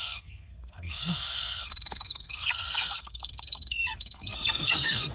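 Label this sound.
bird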